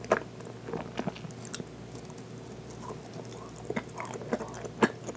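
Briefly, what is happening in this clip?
Close-up chewing of soft, sticky mitarashi dango (glazed rice dumplings), heard as many small mouth clicks.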